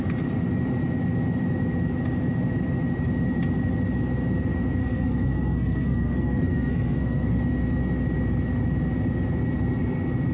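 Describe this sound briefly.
Airbus A321-211's CFM56 jet engines and airflow heard from inside the cabin in flight: a steady rushing noise with a constant hum and a thin high whine, unchanging throughout.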